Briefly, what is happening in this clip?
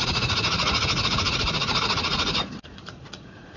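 Hand hacksaw cutting thin 1/16 in steel plate clamped in a bench vice, each stroke giving a rasping cut with a shrill ringing note that wavers.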